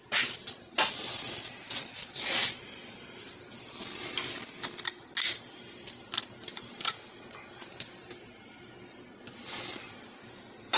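Light handling noises: scattered clicks, taps and short rustles, with a sharper click about halfway through and another near the end.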